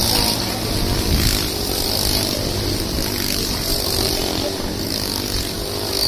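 Motorcycle engines running inside a steel-mesh globe of death as the riders circle the cage, a steady, loud engine noise.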